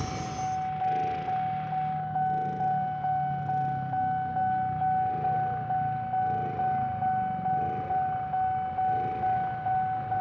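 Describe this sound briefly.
Railway level-crossing warning bell sounding.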